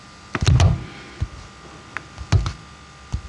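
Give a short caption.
Sparse clicks of digits being entered on a computer.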